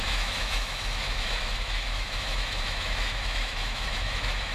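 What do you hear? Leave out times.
A car driving at road speed: steady tyre and wind noise with a deep rumble, picked up by a camera mounted outside on the hood.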